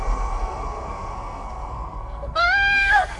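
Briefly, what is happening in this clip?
A deep rumbling drone fading away.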